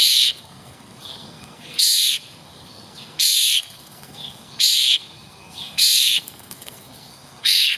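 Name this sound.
bird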